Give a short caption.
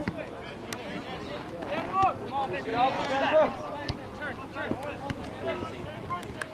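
Several voices shouting across an open soccer field during play, overlapping calls that come a few times.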